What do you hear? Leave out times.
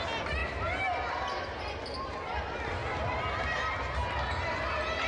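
Basketball game heard in a gymnasium: a ball bouncing on the hardwood court amid players' and spectators' voices calling out, with no commentary.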